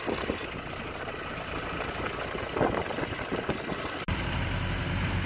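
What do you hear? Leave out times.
Engine and road noise heard from inside a moving vehicle.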